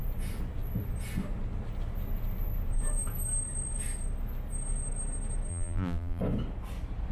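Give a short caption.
City bus engine running as the bus drives, heard from on board, with scattered rattles and knocks.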